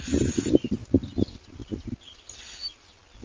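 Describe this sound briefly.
Bar-winged prinia nestlings giving faint, hissing high-pitched begging calls in three short bursts, with soft low rustles between them.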